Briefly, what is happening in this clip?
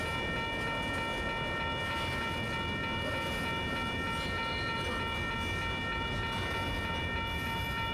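Freight train cars rolling past on the rails, a steady low rumble of wheels on track. Over it runs a continuous high-pitched whine of several steady tones that neither rises nor falls.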